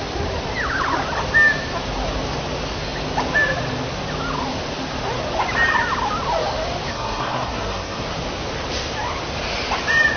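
Budgerigars chattering: scattered warbling chirps with four short, high peeps.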